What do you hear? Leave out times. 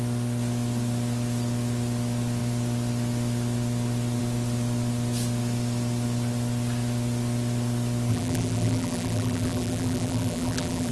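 Steady electrical mains hum on the meeting-room microphone feed, with light hiss and a few faint ticks.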